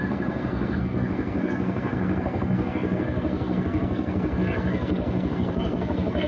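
T129 ATAK attack helicopter flying overhead: a steady, fast rotor chop with a low, even engine tone underneath.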